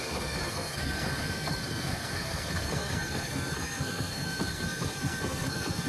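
Steam wagon standing in steam: a steady hiss over a low mechanical rumble, with a thin, steady high-pitched tone joining in about half a second in.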